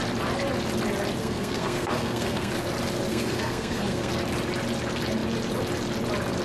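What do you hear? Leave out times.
Butter-and-sugar sauce simmering with a steady sizzle and bubble around sweet potato slices in a wide pan.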